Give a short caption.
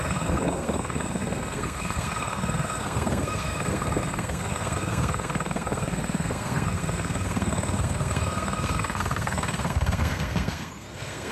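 Aérospatiale Gazelle helicopter hovering close by: loud steady rotor noise with a constant high turbine whine.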